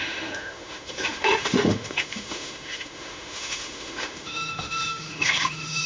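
Knocks and clatter as firewood branches and cooking pots are handled at a wood fire: a loud clatter about one and a half seconds in, then scattered light clicks. A faint steady tone comes in over the last second or so.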